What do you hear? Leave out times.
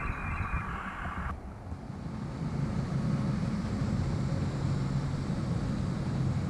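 Model train running along the track, heard from a camera riding on it: a steady low rumble from the wheels and motor.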